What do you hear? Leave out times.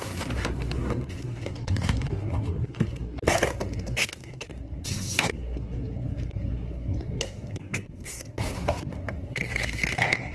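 A string of handling sounds: plastic food packaging clicking and crinkling, and a drink poured from a pouch over ice in a plastic cup.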